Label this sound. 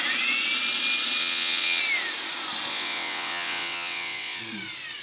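electric blower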